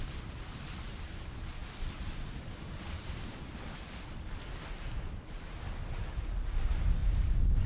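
Wind noise on the microphone over choppy, washing water, the low rumble of the gusts growing stronger near the end.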